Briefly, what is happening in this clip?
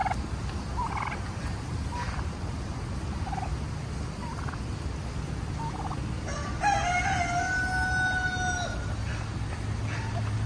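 Black domestic turkey calling: a string of short clucks and peeps.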